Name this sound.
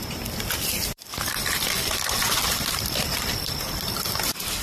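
leaf litter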